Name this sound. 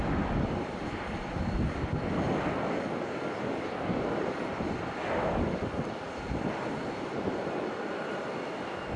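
jet engine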